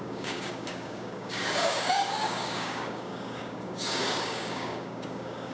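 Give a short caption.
A person blowing up a large balloon by mouth.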